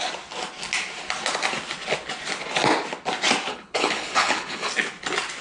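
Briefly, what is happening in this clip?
Shipping packaging being torn open and crinkled by hand.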